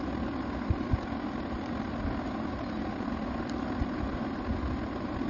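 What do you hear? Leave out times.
A steady low hum runs throughout, with a few faint short clicks scattered through it.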